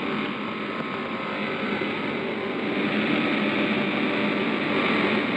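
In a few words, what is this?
circular saw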